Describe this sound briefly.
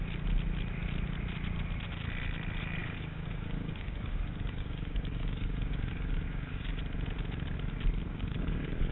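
Off-road vehicle engine running at low speed on a dirt track, heard from the vehicle itself.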